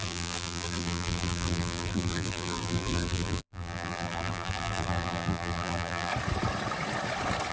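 Running water pouring into a metal basin and splashing over the ground, while hands slosh and rub chopped mutton pieces in turmeric water to wash them. The sound breaks off for an instant a little under three and a half seconds in.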